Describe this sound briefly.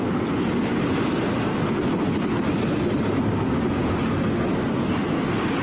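Double-stack intermodal freight train's well cars rolling steadily past close by: a continuous rumble of wheels on rail.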